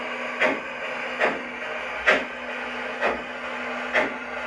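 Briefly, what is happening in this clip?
LGB garden-scale model steam locomotive running slowly.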